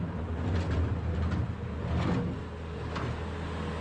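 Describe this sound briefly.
Skid steer loader's diesel engine running as it works in the yard, with knocks and clanks throughout.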